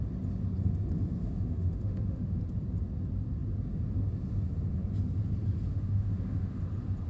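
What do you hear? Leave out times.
Car engine and tyre noise heard from inside a car driving at low speed.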